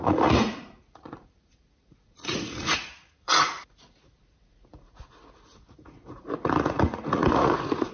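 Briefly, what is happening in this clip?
Liquid-filled rubber balloons handled and squeezed over a glass bowl: five short bursts of rubbing and squishing.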